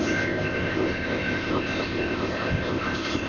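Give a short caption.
Freight train cars rolling past with a steady rumble and clickety-clack of wheels on rail. A few steady high tones run under it, with no break or change.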